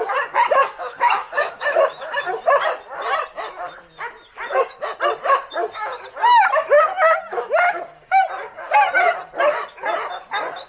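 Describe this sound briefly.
Many dogs barking and yapping over one another in a dense, continuous chorus.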